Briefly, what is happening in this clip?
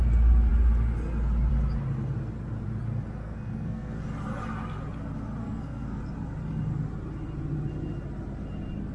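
4x4 jeep driving.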